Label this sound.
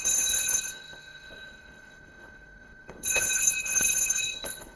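telephone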